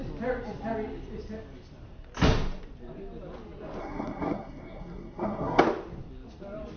Steam at Toddington Station, Gloucestershire, UK - Steam at Toddington Station
A general scene at this preserved steam line station. Recorded while sitting on the bench on the station platform. MixPre 6 II 2 x Sennheiser MKH 8020s + Rode NTG3.